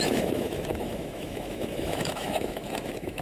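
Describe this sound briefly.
Paratrooper's parachute landing heard from a helmet-mounted camera: faint wind noise on the microphone under the canopy.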